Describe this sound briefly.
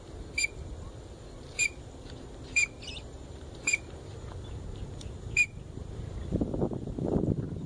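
White-breasted woodswallows calling.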